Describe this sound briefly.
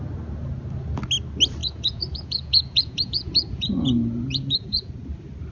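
A newly hatched chicken chick peeping.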